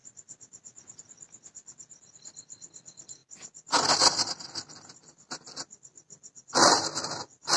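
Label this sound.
model plane motor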